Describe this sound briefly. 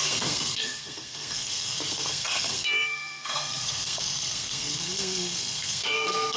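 Sliced onions, ginger and garlic sizzling in hot oil in a pot, stirred with a wooden spatula that scrapes and knocks against the pot again and again.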